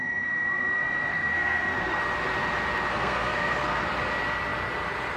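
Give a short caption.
Air-powered concrete pipe drilling machine running on compressed air.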